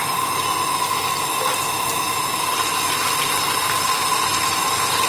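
Food simmering in a frying pan, a steady bubbling hiss, with a steady high-pitched tone running under it. A single light click comes just after the start, and the sound drops away suddenly near the end.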